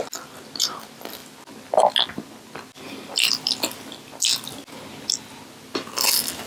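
Close-up eating sounds: a series of short, crisp crunching bites and chewing, spaced roughly a second apart, with a busier cluster near the end.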